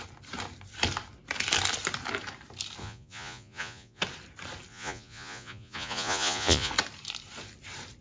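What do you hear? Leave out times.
Metal spoon stirring and scraping a thick poppy-seed paste around a plastic bowl, in irregular scratchy strokes with sharp clicks.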